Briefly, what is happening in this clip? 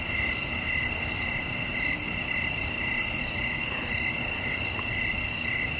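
A night chorus of crickets and other insects: several steady high chirring tones, one of them pulsing in an even rhythm.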